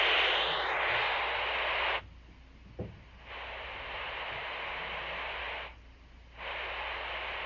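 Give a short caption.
Handheld walkie-talkie hissing radio static through its small speaker, used as white noise.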